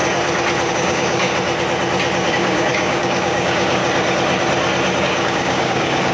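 Belt-driven Upkar six-bolt heavy-duty oil expeller running with a steady mechanical hum and a fast, even beat, with a few faint ticks.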